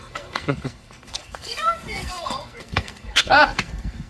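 Voices calling out over a game of catch, with sharp knocks as a small football bounces on the concrete driveway, the loudest about three seconds in, before it is caught.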